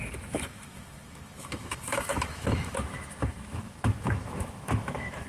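Irregular sharp plastic clicks and knocks from a Honda Element's instrument cluster being handled while its wiring connectors are unplugged: the retaining tabs pressed in and the plugs pulled free.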